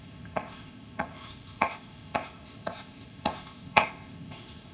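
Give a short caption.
Knife chopping garlic on a wooden cutting board.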